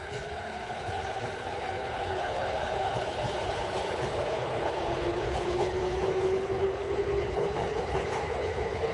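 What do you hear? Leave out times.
A ten-car JR East 209 series electric train pulling out of the station and accelerating past. Its VVVF-inverter traction motors give a whine that rises in pitch as it gathers speed. Later the wheels clack over rail joints as the last cars go by, and the sound fades as the train pulls away.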